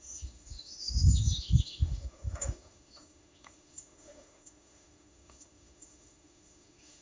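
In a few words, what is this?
songbird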